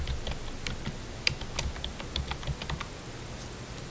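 Computer keyboard typing: a run of irregular keystrokes over the first three seconds, then a single click near the end.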